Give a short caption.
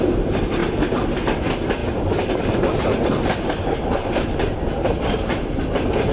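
Train running along the track, heard from inside a passenger carriage: a steady rumble with wheel clatter.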